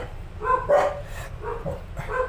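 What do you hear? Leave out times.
A dog barking over and over.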